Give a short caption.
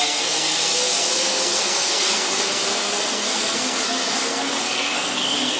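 Keihan 2200-series electric train running along the platform: a steady rumble and hiss of wheels on rail, with faint motor tones drifting in pitch.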